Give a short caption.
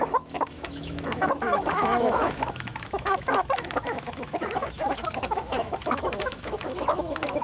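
A flock of chickens and roosters clucking continuously with overlapping calls.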